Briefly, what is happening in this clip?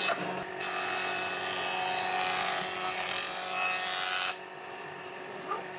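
Combination jointer-thickness planer running with a steady motor hum while its cutter head planes rough wooden boards. The cutting noise rises and falls as each board passes, with a few abrupt changes between passes.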